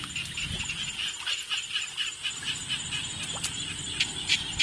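Rhythmic chirping from a small animal, about five chirps a second, growing stronger over the last couple of seconds, over a low rumble.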